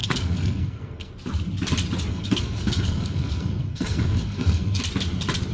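Simulated M16 rifle fire from an Engagement Skills Trainer: several trainees' shots going off at uneven intervals, some close together, over a steady low rumble in the simulator room.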